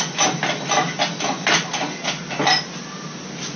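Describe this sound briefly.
The lifting gear on a DIY steel gantry crane being worked to take the slack out before a 4,900-pound lathe is lifted.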